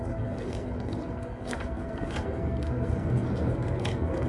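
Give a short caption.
Dogs chewing raw pig's feet and fish, with scattered sharp cracks and crunches from the bones.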